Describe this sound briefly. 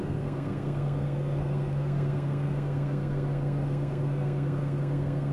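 Pilatus PC-12 NGX's single turboprop engine and propeller droning steadily in the climb after takeoff.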